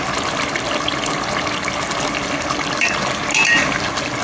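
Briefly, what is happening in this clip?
Steel spoon scraping and clinking against an aluminium pot while stirring chicken curry masala, over the steady sizzle of the cooking food. The clinks come scattered.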